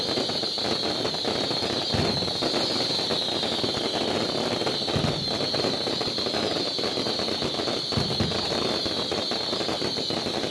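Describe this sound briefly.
Aerial fireworks going off in a dense barrage.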